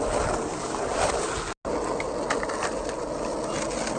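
Skateboard wheels rolling on rough pavement, a steady rolling noise that cuts out for a moment about two seconds in, then rolls on with a few sharp clicks.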